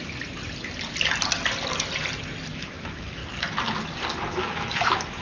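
Water poured from a five-gallon plastic bucket into a stainless steel water-table pan, trickling and splashing with uneven surges.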